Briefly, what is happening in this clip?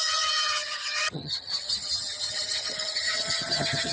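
Small cordless rotary tool spinning a sanding drum with a steady high whine.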